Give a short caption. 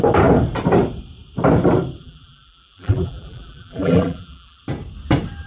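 Hammering: irregular knocks and thuds.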